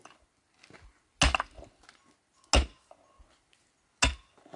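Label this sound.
chopping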